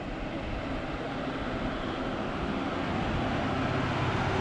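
Tamil Nadu state transport bus's diesel engine running as the bus approaches, growing steadily louder.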